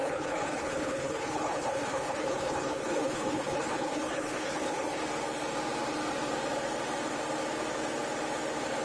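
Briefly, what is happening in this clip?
Diamond DA-20 Eclipse's four-cylinder Continental engine and propeller in cruise, a steady loud drone heard inside the cockpit, its low hum shifting slightly in pitch a couple of times.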